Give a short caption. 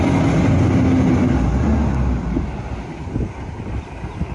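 Side-loader garbage truck: the diesel engine runs as the truck pulls up to a wheelie bin.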